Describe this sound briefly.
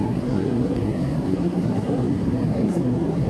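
Airbus A319 cabin noise during descent: the steady rush of the jet engines and airflow, heard from a seat over the wing.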